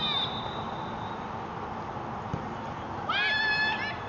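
High-pitched shouts from players or spectators on an open soccer field, with one long, high yell about three seconds in, over steady outdoor background noise.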